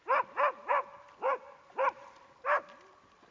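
A frightened dog stranded across the river barking six times in quick succession, with a thin whine held beneath the later barks.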